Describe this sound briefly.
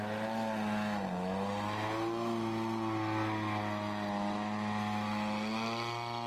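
Radio-controlled aerobatic model airplane's engine and propeller running continuously. The pitch wavers up and down as the plane throttles and manoeuvres.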